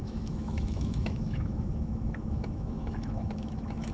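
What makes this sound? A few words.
boat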